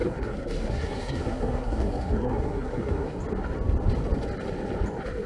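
Norco Fluid FS3 full-suspension mountain bike rolling along a leaf-covered dirt singletrack: a steady rush of tyre noise over dry leaves and dirt with low rumbling jolts from the trail, and one stronger jolt about four seconds in.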